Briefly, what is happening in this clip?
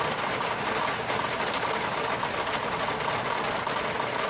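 Heavy rain falling steadily: a dense, even hiss of rainfall with a fast patter of drops striking surfaces.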